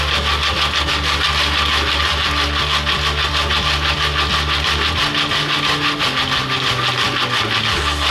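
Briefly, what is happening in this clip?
Jiffy Pop aluminium pan being shaken back and forth on the steel grate of a propane stove burner, a continuous rapid rasping scrape. No kernels are popping yet; they are still heating in the oil.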